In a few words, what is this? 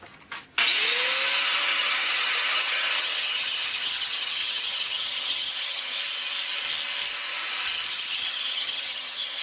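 angle grinder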